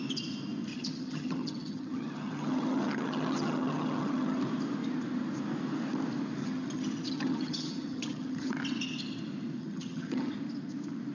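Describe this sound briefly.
Tennis rally on an indoor hard court.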